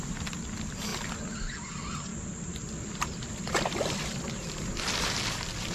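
A hooked peacock bass splashing and thrashing at the surface near the bank while being played on a rod, most noticeably in the second half, over a steady low rumble.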